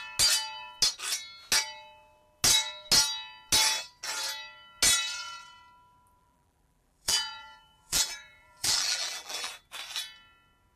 sword against sword
Swords clashing in a fight. Pure clashing sounds, created with a bastard sword (one-hand-and-a-half, forged for exhibition-fights) and a sharpening steel. Recorded on Zoom H2.
battle, clashing, combat, fight, fighting, knight, medieval, sword